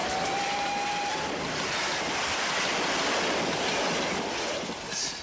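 A train passing close by: a loud, steady rush of rail noise that starts abruptly, with a brief high whine near the start.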